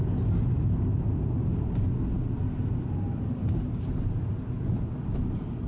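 Car engine and road noise heard from inside the cabin while driving: a steady low rumble with a faint engine hum.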